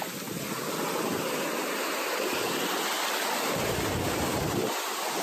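Sea surf washing up on a sandy beach: a steady rush of breaking waves. About three and a half seconds in, a low rumble of wind buffets the microphone for about a second.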